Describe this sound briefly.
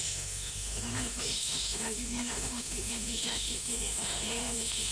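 Indistinct chatter of several people at a distance.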